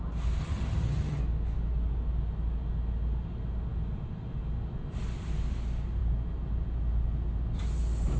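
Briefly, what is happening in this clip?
Hankyu 7000-series electric train standing with a steady low hum, with three separate hisses of released compressed air from its pneumatic equipment, the last one longest.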